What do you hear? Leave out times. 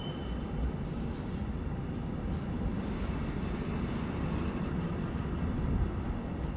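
A train moving through a station: a continuous rumble of wheels on rail.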